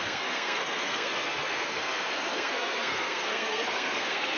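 Heavy monsoon rain pouring down, a dense, steady hiss.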